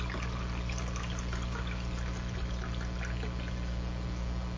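Milk poured from a carton into a tall glass of coffee, a light, irregular trickling.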